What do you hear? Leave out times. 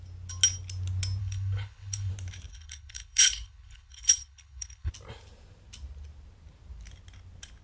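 Small metal parts clinking and tapping as they are handled, in irregular scattered strikes.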